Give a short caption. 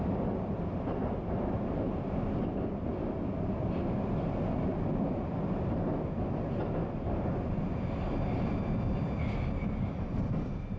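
Moscow Metro 81-775/776/777 (Moskva-2020) train running between stations, heard from inside the car: a loud, steady rumble of wheels on rail and running gear.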